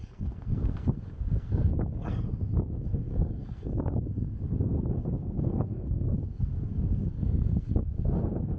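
Wind buffeting the microphone: a loud, uneven low rumble that surges and drops throughout.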